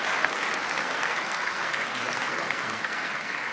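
Hall audience applauding, many hands clapping in a dense, even patter that eases off near the end.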